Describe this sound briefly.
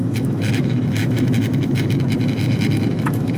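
Steady low rumble of engines and airflow inside a jet airliner's cabin, with faint light ticks and rattles on top, as the aircraft descends toward landing.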